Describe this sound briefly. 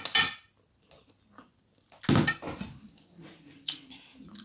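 Close-up chewing and mouth sounds of a person eating rice and fried fish by hand.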